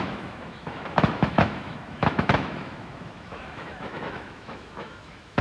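Aerial firework shells bursting: a single sharp bang, then two quick clusters of bangs, and a louder cluster of several bangs near the end.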